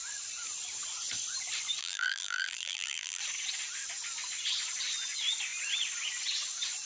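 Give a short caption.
Keel-billed toucan calling.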